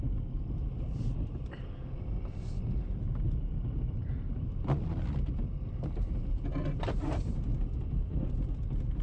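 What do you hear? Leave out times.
2019 Ford F-350's 6.7-litre Power Stroke V8 turbodiesel running steadily while the truck pushes a snow plow on a pass, with occasional knocks and thumps.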